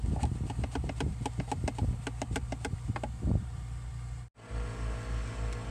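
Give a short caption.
Scrubbing and wiping inside a car's center-console cup holders: a quick, uneven run of scratchy strokes and small knocks on the plastic, over a steady low hum.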